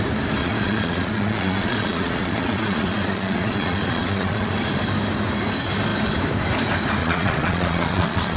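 Loaded coal train's hopper cars rolling past close by: a steady rumble of steel wheels on rail, with scattered clicks as the wheels cross rail joints.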